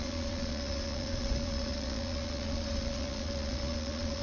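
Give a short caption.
Steady electrical hum with a constant hiss, the background noise of the recording setup, with no other sound.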